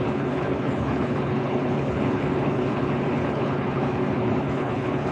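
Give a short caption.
Interior sound of a 2010 MCI D4500CL coach with a Cummins ISM diesel cruising steadily at freeway speed: an even engine hum mixed with tyre and road noise.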